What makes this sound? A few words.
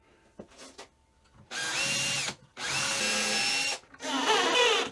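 cordless drill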